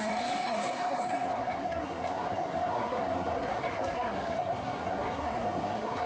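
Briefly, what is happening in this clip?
Rolling mill running while a hot iron blank is rolled out: a loud, steady mechanical drone with a continuous whine from its electric drive, and occasional sharp knocks of metal on metal.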